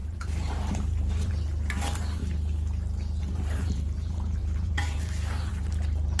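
A metal ladle and spatula stirring a simmering fish curry in a steel wok, scraping against the pan about every second and a half, over a steady low hum.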